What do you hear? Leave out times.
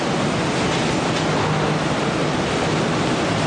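Waste shredding and screening plant machinery running: a loud, steady roar with several steady hums.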